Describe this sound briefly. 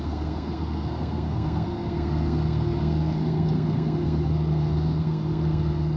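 Claas Crop Tiger combine harvester running while it harvests, growing louder as it approaches.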